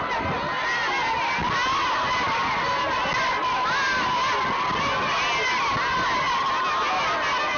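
A large crowd cheering and shouting, loud and continuous, with many voices overlapping and a steady high-pitched note running through them.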